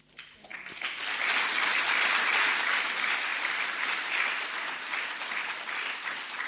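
Audience applauding a welcome. The clapping starts about half a second in, swells quickly, then slowly tapers off near the end.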